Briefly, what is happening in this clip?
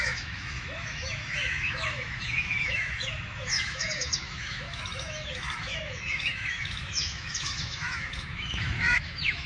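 Mixed wild birdsong: many small birds chirping and twittering.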